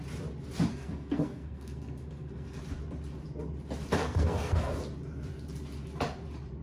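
Knocks and rustling from handling an infant car seat and its parts: scattered light thumps, with the loudest cluster of three about four seconds in.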